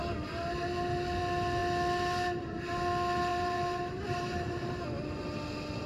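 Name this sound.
wind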